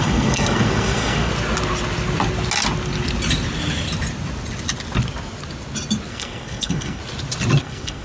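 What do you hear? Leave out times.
A metal spoon clinking and tapping against a plate and bowl while eating, in scattered sharp clicks.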